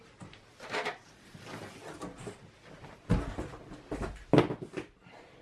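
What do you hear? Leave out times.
Computer hardware handled off to the side.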